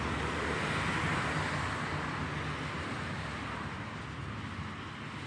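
Road traffic passing on a multi-lane road: tyre and engine noise swells about a second or two in and slowly eases, with a low engine hum underneath.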